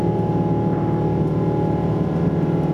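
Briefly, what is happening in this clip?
Boeing 777-200ER engines heard from inside the passenger cabin during the climb after takeoff.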